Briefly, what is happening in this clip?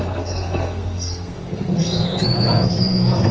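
AEG Öko-Lavamat front-loading washing machine in its wash cycle, the drum motor running with a low hum.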